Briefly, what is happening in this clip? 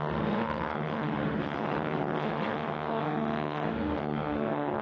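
A North American Harvard trainer in an aerobatic pass, its Pratt & Whitney R-1340 Wasp radial engine and propeller running steadily with a rasping, pulsing edge.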